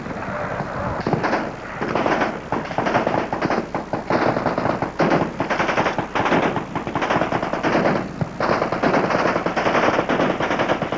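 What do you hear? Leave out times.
Machine-gun fire.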